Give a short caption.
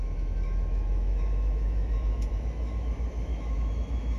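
NJ Transit F40PH-2CAT diesel locomotive running as it creeps up to a passenger car to couple, a loud steady low rumble.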